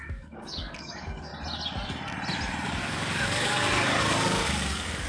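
A motor vehicle passing close by, its engine and road noise swelling to a peak about three and a half seconds in and then fading away.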